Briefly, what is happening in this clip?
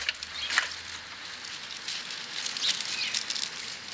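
Rummaging through black plastic garbage bags: irregular clinks and knocks of hard items inside the bags.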